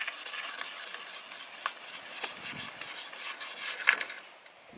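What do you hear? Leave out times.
Wet sandpaper rubbed by hand over a plastic taillight lens in quick back-and-forth strokes, a dense scratchy rasp.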